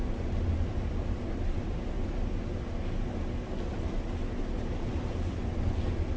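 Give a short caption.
Cab sound of a MAN Lion's City city bus with a biogas engine under way: a steady low engine and road rumble.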